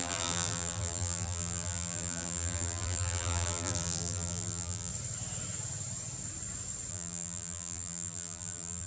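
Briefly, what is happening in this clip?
Outdoor ambience.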